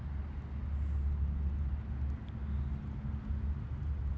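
Steady low rumble of distant road traffic, with a faint hum that comes in about half a second in and fades out later.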